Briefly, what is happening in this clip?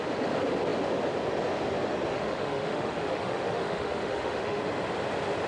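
Mixed freight train of tank cars and covered hoppers rolling steadily past: a loud, even noise of steel wheels on rail.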